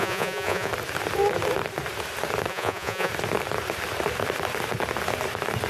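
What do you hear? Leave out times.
Steady rain, with dense individual drops striking a hard surface close to the microphone.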